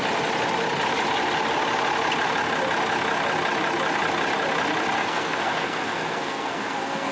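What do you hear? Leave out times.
Modern farm tractors' diesel engines running at low speed as they drive slowly round a show ring, a steady drone whose pitch shifts now and then as the engines change speed.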